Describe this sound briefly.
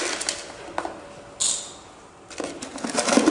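Caustic soda (sodium hydroxide) pellets shaken from a plastic jar into a glass beaker, rattling and clinking against the glass in several short pours as they are weighed out.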